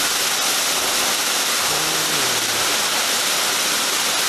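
Artificial rockwork waterfall pouring steadily into a pool, a constant even rush of falling water.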